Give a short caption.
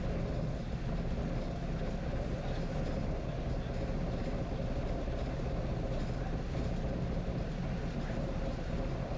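Transit bus under way, heard from inside the cabin: a steady loud rumble of engine and road noise with a faint hum.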